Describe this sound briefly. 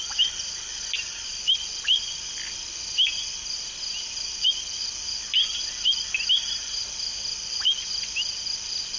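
Night-time insect chorus: a steady high pulsing trill.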